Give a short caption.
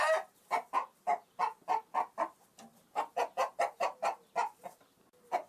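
Chicken clucking.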